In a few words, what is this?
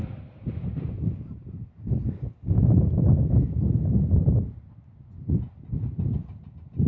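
wind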